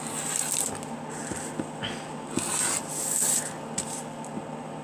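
Rotary cutter rolling through a thin translucent pattern sheet on a cutting mat, in a few short scratchy strokes with rustling of the sheet.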